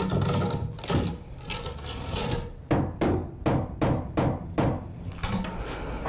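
A hammer knocking a wooden shipping crate apart: scraping and creaking of boards and nails at first, then a quick run of about seven sharp blows, roughly three a second.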